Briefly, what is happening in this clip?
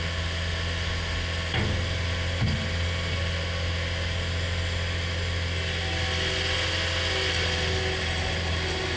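Cat 242D skid steer loader's diesel engine running while the machine is driven and works its bucket.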